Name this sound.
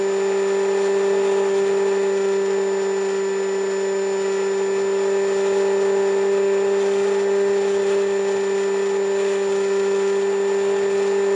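machine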